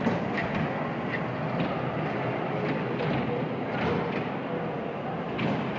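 Small kiddie train ride running on its circular track, a steady rumble with a few light clicks.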